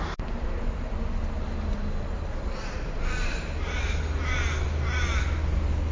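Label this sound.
crow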